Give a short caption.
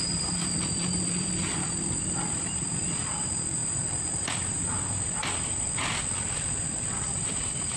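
Insects drone in a steady, high-pitched chorus, with a thinner high tone that comes and goes.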